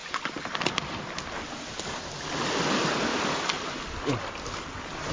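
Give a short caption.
Sea waves washing in at the shore.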